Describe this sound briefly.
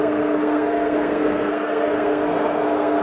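Cruise ship's deck machinery running with a loud, steady drone: an even hum of several held tones over a rushing noise.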